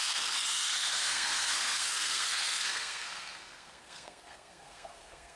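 Steam hissing from the cylinder drain cocks of LMS Black Five 4-6-0 steam locomotive 5025. The hiss is steady for about three seconds, then dies away.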